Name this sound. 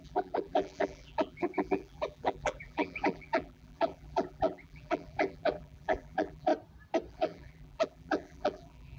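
rooster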